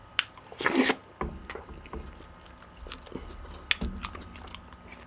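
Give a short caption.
Close-miked mouth sounds of eating beef bone marrow with ogbono soup and pounded yam.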